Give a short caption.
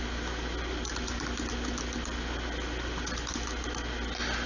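Computer keyboard being typed on: faint keystroke clicks in several short bursts as a command is entered, over a steady low hum.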